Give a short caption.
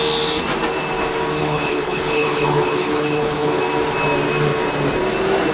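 Eureka The Boss SmartVac upright vacuum cleaner running steadily over a rug, a constant motor drone with a high whine on top.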